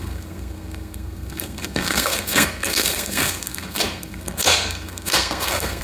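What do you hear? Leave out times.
Hands squeezing and pressing a large lump of thick slime mixed with small foam beads and glitter.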